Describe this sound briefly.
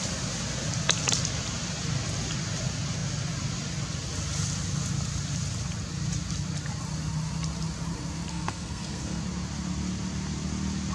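A low engine hum runs steadily underneath.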